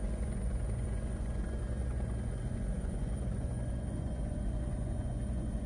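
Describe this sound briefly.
Helicopter engine and rotor noise heard from on board: a steady low drone.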